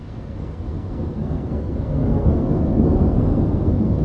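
Thunder from a distant storm rumbling, swelling over about two seconds into a deep, sustained roll.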